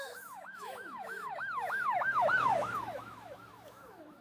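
Emergency vehicle siren sounding a fast rising-and-falling yelp, about three cycles a second, growing louder to a peak near the middle and then fading.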